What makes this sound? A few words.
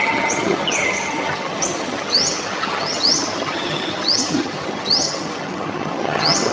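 bird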